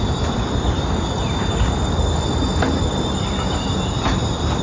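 Forest insects droning steadily in several high held tones, with a few faint footstep ticks and a steady low rumble underneath.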